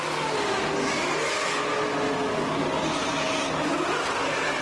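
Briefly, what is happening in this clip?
Many 2013 Formula 1 cars' 2.4-litre V8 engines running together on the starting grid, held at high revs, their pitch repeatedly dipping and rising again as the drivers work the throttle.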